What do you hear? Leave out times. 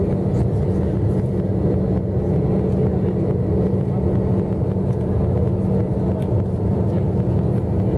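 Steady cabin noise inside an Airbus A321 on approach to landing, heard over the wing: engine drone with rushing airflow and a steady low hum.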